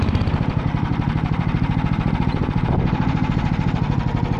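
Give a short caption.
Motor Sich two-wheel walk-behind tractor's engine running steadily under load as its rotary tiller works the soil, coming closer.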